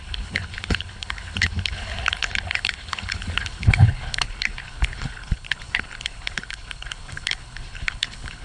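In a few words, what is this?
kayak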